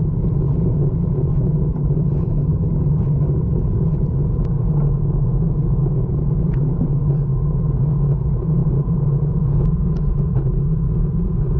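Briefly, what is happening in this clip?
Wind rushing over a GoPro Hero5 Session's microphone on a moving road bicycle, mixed with tyre noise on asphalt: a loud, steady low rumble with a few faint clicks.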